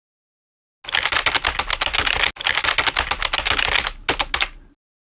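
Rapid run of clicks like typing on a keyboard, starting about half a second in, with a brief break near the middle and a few last separate clicks before it stops about four and a half seconds in.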